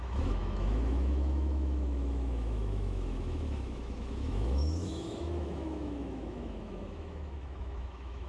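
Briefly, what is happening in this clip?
Heavy diesel earthmoving machinery at work: a big diesel engine running under load, its revs rising and falling several times.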